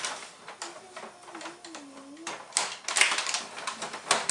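Rod-operated table hockey game in play: rapid clicks and clacks of the control rods and plastic players, with the puck knocking against the boards, busier in the second half.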